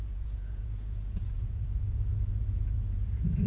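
Steady low rumble inside a parked car's cabin, with a brief vocal sound near the end.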